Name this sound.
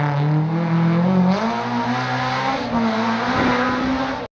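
rally car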